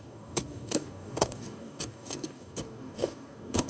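A metal hand blade digging and scraping into hard, stony soil: about eight sharp, unevenly spaced scraping strikes.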